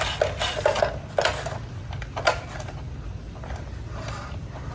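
About six sharp, irregular clicks over the first two and a half seconds, then only a faint low hum.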